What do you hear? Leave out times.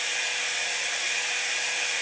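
Small handheld craft heat tool switched on.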